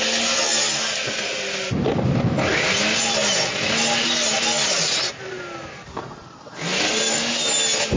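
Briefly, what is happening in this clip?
Power tools working wood in quick succession: a miter saw running and cutting through a wooden block.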